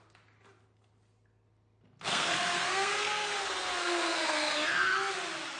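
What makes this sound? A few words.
electric drill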